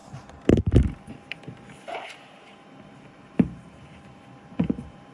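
Handling knocks on a workbench as a part is set down and the equipment is moved: a heavy double thump about a second in, then single knocks near the middle and again later.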